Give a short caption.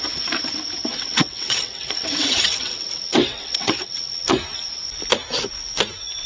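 Green bamboo being chopped with a blade.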